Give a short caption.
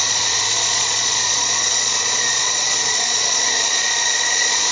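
Revell White Wolf electric RC helicopter in flight, its motor and spinning rotors giving a steady, high-pitched whine that holds level throughout.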